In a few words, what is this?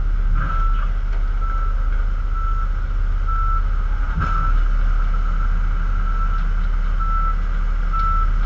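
reversing alarm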